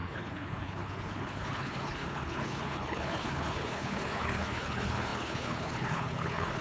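Street traffic: motor scooters and cars passing with a steady engine hum, growing a little louder toward the end.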